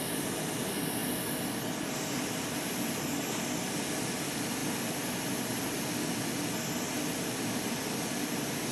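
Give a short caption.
Soldering fume extractor fan running, a steady whooshing hiss of moving air.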